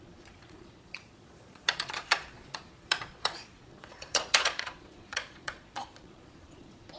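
Irregular run of sharp plastic clicks and clacks as a baby's hands work the buttons and pieces on a plastic activity walker's play panel, starting about one and a half seconds in and dying away near the end.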